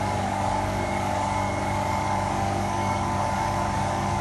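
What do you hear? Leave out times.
Seawater flake ice machine running steadily: its refrigeration compressor and motors give a constant hum with a few steady tones.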